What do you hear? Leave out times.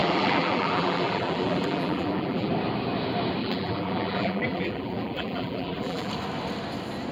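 Jet noise from the two turbofan engines of an Oman Air Embraer E175 climbing away after takeoff.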